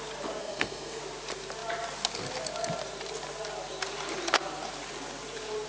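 Room tone of a hall between speakers: faint, indistinct voices and a low background, with scattered sharp clicks and knocks, the loudest a little past halfway.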